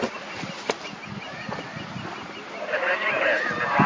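Osprey calling: a quick run of short, high chirps repeated several times a second through the first half. About three seconds in, a louder jumbled noise takes over.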